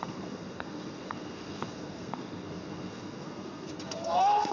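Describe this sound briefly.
A tennis ball being bounced repeatedly on a hard court before a serve, a regular faint tapping over the steady hum of a hushed arena crowd.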